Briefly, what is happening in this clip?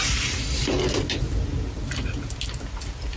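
Green iguanas shifting on a wooden shelf: a few short rubbing, scraping sounds of claws and scaly bodies on the boards.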